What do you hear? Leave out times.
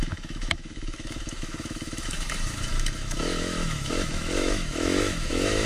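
Suzuki RM-Z250 four-stroke single-cylinder dirt bike engine heard from on the bike, revving up and down again and again as it climbs and turns on a dirt hill.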